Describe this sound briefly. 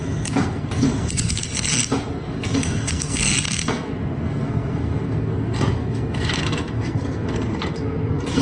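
MIG welding torch arc crackling steadily on an exhaust pipe joint.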